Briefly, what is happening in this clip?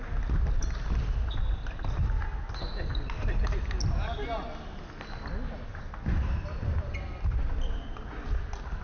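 Table tennis rally: the celluloid ball clicking off the bats and bouncing on the table in a long exchange, the defensive player chopping it back again and again.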